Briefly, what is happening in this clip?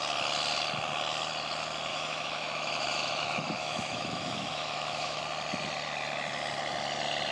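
A John Deere 7810 tractor's six-cylinder diesel engine runs steadily under load as it pulls a cultivator through dry stubble.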